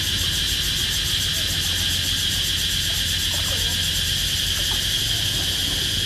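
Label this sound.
insect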